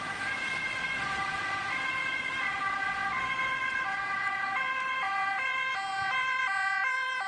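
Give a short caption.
Two-tone sirens of Dutch emergency vehicles: first a fire engine's siren alternating between two pitches.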